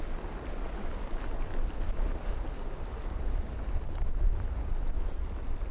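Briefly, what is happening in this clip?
Wind buffeting the microphone on a boat at sea, a steady heavy rumble over the wash of choppy water.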